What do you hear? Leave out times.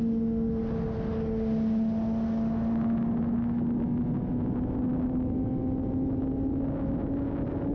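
Kawasaki ZX-10R's inline-four engine running at a steady highway cruise. Its pitch holds level.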